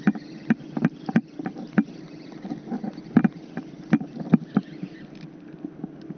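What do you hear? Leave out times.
Spinning reel cranked fast on a retrieve and a caught mackerel handled: many quick clicks and rattles from the reel, line and fish, over a steady low hum.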